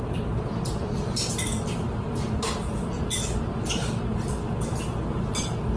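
Chopsticks clicking and tapping against bowls and plates during a meal: a scatter of short, light clinks, a few each second, over a steady low room hum.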